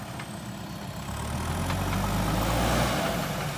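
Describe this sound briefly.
JCB 3DX backhoe loader's diesel engine working under load as the front bucket pushes and levels soil. The engine note rises and falls several times as the load changes.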